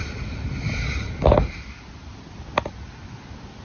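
Handling clicks and knocks: one sharp knock about one and a half seconds in, then two faint clicks just under three seconds in.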